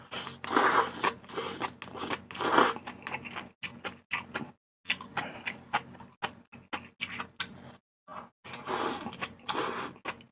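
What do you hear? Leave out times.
Close-miked eating of mala tang: noodles slurped in from chopsticks and wet chewing, in irregular bursts with short silent gaps.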